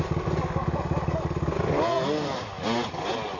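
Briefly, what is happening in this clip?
Dirt bike engines running.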